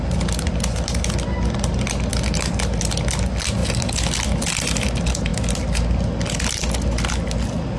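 Thin clear plastic bag crinkling and crackling as a round bar of soap is slid into it and the bag is folded around it, in quick irregular rustles with louder crackles about three and a half, four and a half and six and a half seconds in. A steady low hum runs underneath.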